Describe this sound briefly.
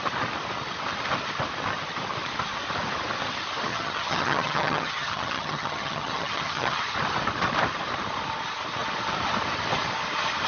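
Passenger train coach running at speed, heard from an open window: steady rumble and wind rush with the wheels clattering over the rail joints.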